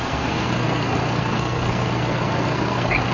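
Minibus engine idling steadily with its door open, a low even hum, with one brief rising chirp near the end.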